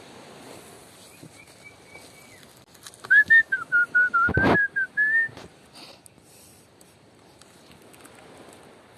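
A short run of clear whistled notes, wavering a little in pitch, lasting about two seconds and coming after a fainter, higher whistle. A single sharp knock falls in the middle of it.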